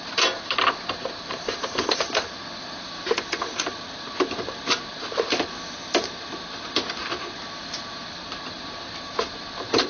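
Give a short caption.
Irregular sharp clicks and taps of hard plastic as control knobs are pushed onto the shafts of a Telefunken CR100 radio cassette recorder.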